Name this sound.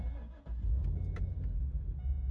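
car engine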